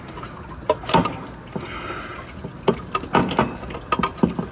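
Irregular metallic knocks and clicks as a water pump is tugged and wiggled against the engine to free it. The loudest knock comes about a second in and a quick cluster follows a little past three seconds. The pump is still held by one bolt left in at the bottom.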